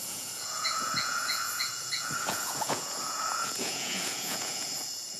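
Night chorus of tropical insects and frogs: a steady high-pitched insect trill, a lower droning call through the middle, and a quick run of about six short, evenly spaced pips in the first half. It fades out near the end.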